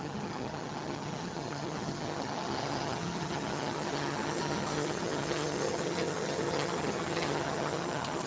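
Jet airliner engine noise across the airport: a steady rumble with faint whining tones, mixed with wind on the microphone.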